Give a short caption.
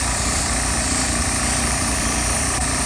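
Gloss black paint sprayed onto the inside of a plastic model saucer as a light-blocking coat.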